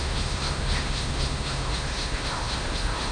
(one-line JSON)
{"title": "wugu, New Taipei City - Soldiers running cries", "date": "2012-07-03 17:42:00", "latitude": "25.08", "longitude": "121.43", "timezone": "Asia/Taipei"}